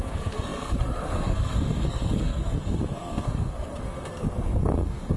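Wind buffeting the microphone: a heavy, steady low rumble, with stronger gusts shortly before the end.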